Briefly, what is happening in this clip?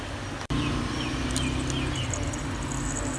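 Plastic syringe squirting and clicking as liquid is injected into a cell of a sealed lead-acid battery to restore it, over a steady low hum.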